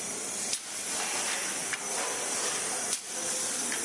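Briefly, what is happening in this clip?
Bartelt IM714 intermittent-motion horizontal form-fill-seal pouch machine running: a steady mechanical clatter and hiss.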